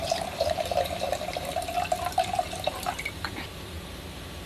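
Red wine pouring from a bottle into a stemless wine glass, a steady gurgling stream that stops about three seconds in.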